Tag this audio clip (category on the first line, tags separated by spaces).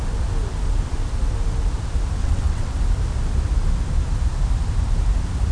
Soundscapes > Nature
field-recording phenological-recording natural-soundscape raspberry-pi nature meadow soundscape alice-holt-forest